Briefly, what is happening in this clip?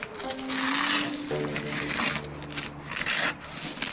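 Packing tape being cut and torn off a large cardboard parcel, with the plastic bubble wrap underneath crinkling: a series of short ripping rustles.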